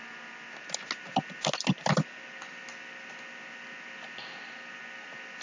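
Typing on a computer keyboard: a quick run of about eight keystrokes between a half and two seconds in, then two more near the end.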